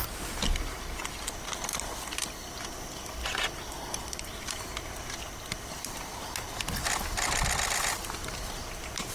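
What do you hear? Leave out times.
Camera shutters clicking: scattered single clicks.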